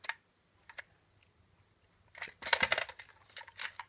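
Hard plastic clicks and knocks from a toy robot being handled, its jointed parts turned: a few single clicks, then a quick run of clicks about two and a half seconds in.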